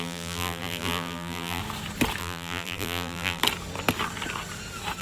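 Plastic scoop stirring a bucket of particle bait (corn and small seeds), the grains rattling and scraping against the plastic, with irregular sharp clicks.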